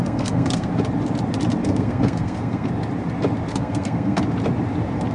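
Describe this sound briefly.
Car cabin noise while driving on a wet road: a steady low rumble of tyres and engine, with scattered sharp ticks of raindrops hitting the windshield and roof.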